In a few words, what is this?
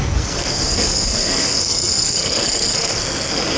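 insects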